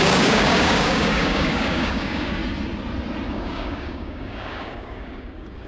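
Boeing 737-800's CFM56 jet engines at climb power, a loud crackling roar that fades steadily as the airliner climbs away after take-off. The high end dies away first, leaving a low rumble by the end.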